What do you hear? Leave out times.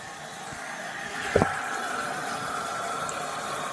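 Water running from a tap.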